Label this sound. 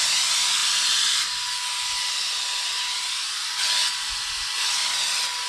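paint sprayer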